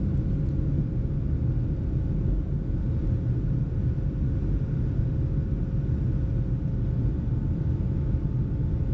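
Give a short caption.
Jet airliner's engines at takeoff power through liftoff and initial climb, heard inside the cabin over the wing: a loud, steady low rumble with a few steady whining tones on top.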